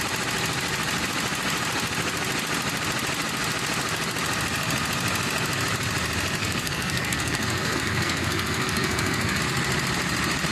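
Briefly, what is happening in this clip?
Toyota Soluna's four-cylinder engine idling under an open hood.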